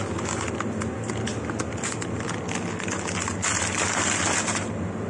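Thin plastic bakery bag being handled, crinkling and crackling in irregular small clicks, with a louder burst of rustling a little under four seconds in.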